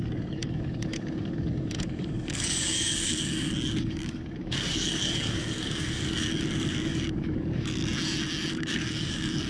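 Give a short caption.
A boat motor runs with a steady hum while a fishing reel is cranked in spells, stopping and starting, as a hooked paddlefish is played.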